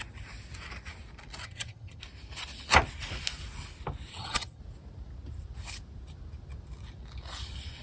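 A paper page of a small Pentalic 4x6 sketchbook being turned by hand: faint rustling, with a sharp flap of the page about two and a half seconds in and a softer one a second and a half later.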